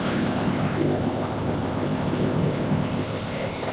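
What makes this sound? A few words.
freight train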